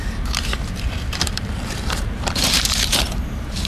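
Crumpled paper and plastic wrapping crinkling as hands open a bundle of jewelry, in irregular crackles that thicken about two and a half seconds in.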